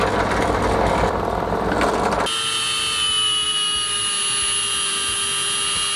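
Drill press drilling into clear acrylic: a rough cutting noise for about two and a half seconds, then an abrupt change to a steady motor whine of several held tones as the bit runs on in the hole.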